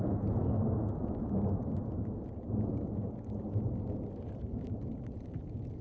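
Thunder rumbling during a rainstorm, loudest in the first two seconds and then slowly dying away, with faint ticks of rain.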